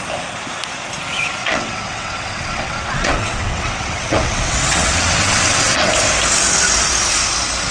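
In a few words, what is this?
dump truck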